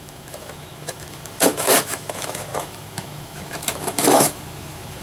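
Cardboard shipping box being cut open by hand with a small blade tool. There are two short rips about one and a half seconds in, faint scratching, and a louder short rip about four seconds in.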